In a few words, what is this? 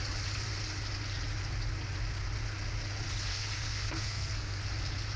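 deep frying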